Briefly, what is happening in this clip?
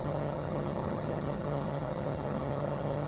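Engine of a small remote-controlled auger drill rig running steadily.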